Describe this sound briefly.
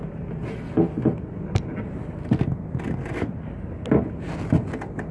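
Handling noise: scattered light knocks, clicks and rustles, about a dozen of them, as the clear plastic dust cover of a Technics SL-1210 MK5 turntable is handled.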